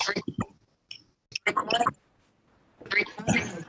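Short, broken snatches of people's voices over a video call, cut off into dead silence between them by the call's noise gating.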